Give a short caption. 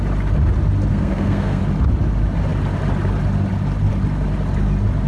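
Motorboat engine running steadily with a low hum, over the wash of water along the hull.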